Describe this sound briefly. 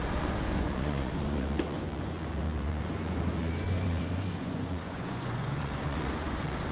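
Scania truck-and-trailer's diesel engine running as it pulls around and drives past, with tyre and traffic noise.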